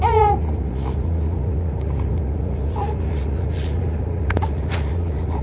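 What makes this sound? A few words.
baby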